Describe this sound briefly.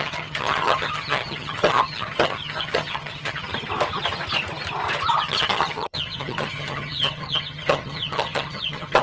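A flock of young chickens clucking and giving many short falling peeps while they feed, with frequent small clicks and taps of pecking.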